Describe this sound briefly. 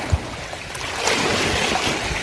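Muddy Ganga floodwater washing and lapping against an earth riverbank, swelling and easing in irregular surges, with wind buffeting the microphone.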